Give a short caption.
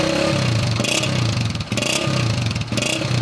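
Honda CG-125's air-cooled single-cylinder four-stroke engine running with tappet clatter; the tappets were left loose on the freshly rebuilt engine with its new piston.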